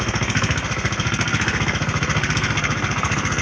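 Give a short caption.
Outrigger boat's engine running with a rapid, even firing beat.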